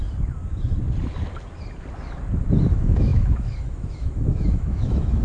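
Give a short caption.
Wind buffeting the microphone, the loudest sound.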